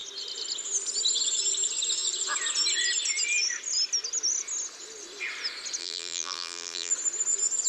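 Small songbirds chirping and calling in quick short notes, over a thin, steady, high insect-like trill.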